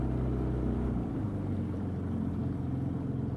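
A small boat's outboard motor running steadily at low speed. Its note changes a little over half a second in, as the deepest part of the drone drops away.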